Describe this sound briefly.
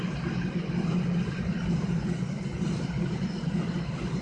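Freight train of empty double-deck car-transporter wagons rolling past at a steady speed: continuous wheel-on-rail running noise with a steady low hum.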